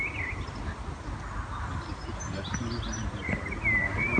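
Small birds singing in short warbling phrases, once at the start and again near the end, with a few faint higher chirps in between, over a quiet steady outdoor background hum.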